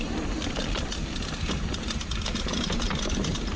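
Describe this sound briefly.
Mountain bike descending a dirt trail: tyres on dirt and gravel, with chain and frame clattering over bumps and wind rushing over the microphone.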